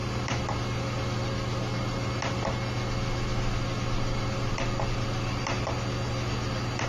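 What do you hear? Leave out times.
Keys on an SMC4-4-16A16B offline CNC controller being pressed one at a time while a program is edited.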